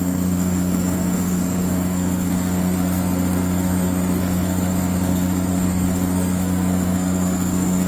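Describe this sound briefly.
Katolight 110 kVA generator set's engine running steadily at constant speed, with an even low hum, while the generator puts out voltage.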